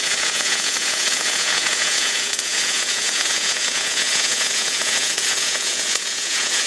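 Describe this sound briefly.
Stick-welding arc of a 3/32-inch 7018 low-hydrogen electrode dragged along a beveled steel joint, running steadily for the whole stretch.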